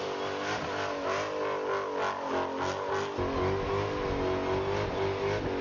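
Dodge Charger SRT's V8 held at high revs with the rear tyres spinning in a burnout, the engine note wavering up and down as the throttle is worked.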